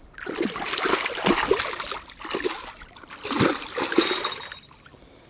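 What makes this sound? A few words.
fish splashing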